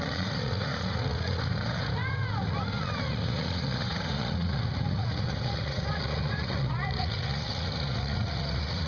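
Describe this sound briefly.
Engines of several compact demolition-derby cars running and revving at once, a continuous din whose pitch rises and falls as the cars accelerate and push against each other.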